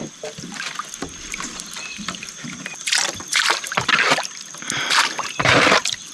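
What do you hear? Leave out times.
Water splashing, sloshing and dripping as a wet trammel net is hauled hand over hand out of the water into a wooden canoe.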